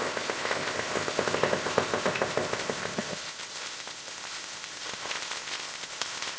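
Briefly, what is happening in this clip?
Busy street noise, a steady hum of motors with general bustle.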